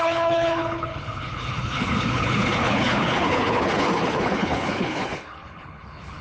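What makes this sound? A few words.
train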